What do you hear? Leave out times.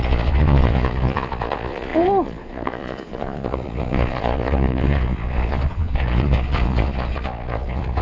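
Wind buffeting the microphone over the rumble, knocks and rattles of a mountain bike's tyres, suspension and drivetrain running fast over rocky singletrack.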